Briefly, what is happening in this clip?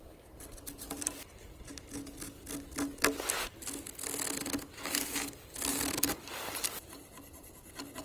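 Two-stroke chainsaw ripping a log lengthwise. Its engine speed sags and recovers several times under load.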